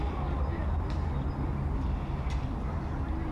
The palace of students, Dnipro, Ukraine - The palace of students - Outdoors [Dnipro]